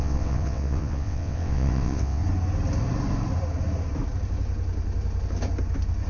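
Can-Am Defender HD10 side-by-side's V-twin engine running steadily, a loud low drone, with a few short knocks and rattles from the vehicle over the trail.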